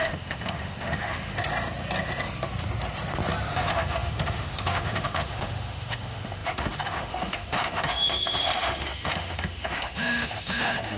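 Irregular clicks, knocks and scraping from hands working the motorcycle's windshield-mount screws and handling the camera, over a steady low rumble. A short tonal sound comes near the end.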